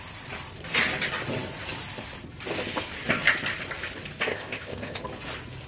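Irregular scraping strokes of a plastering tool working wet cement plaster on a ceiling.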